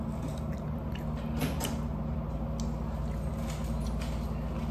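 Biting and chewing a breaded chicken wing: short wet clicks and smacks of eating, a pair of sharper ones about one and a half to two seconds in, over a steady low hum.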